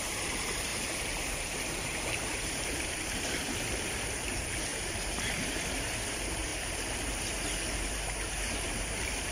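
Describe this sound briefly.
Steady, fairly faint sound of a wide river's current flowing past the bank.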